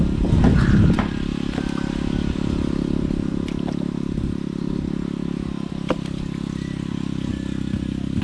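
A small engine running steadily at an even speed, with a few faint clicks over it.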